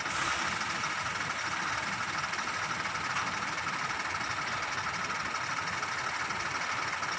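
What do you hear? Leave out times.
Heavy diesel engine running steadily at a low idle.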